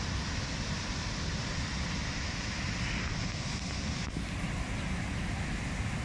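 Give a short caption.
Small waterfall cascades splashing steadily over rocks into a pond, an even rushing of water.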